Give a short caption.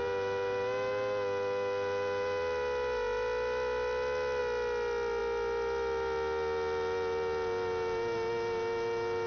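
Mini 250 quadcopter's four brushless motors and propellers whining in flight, picked up by its onboard camera.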